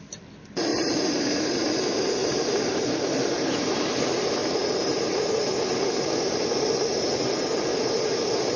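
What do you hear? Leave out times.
Jeweller's soldering torch on flame No. 1 hissing steadily as it melts a small piece of gold into a ball on a soldering block.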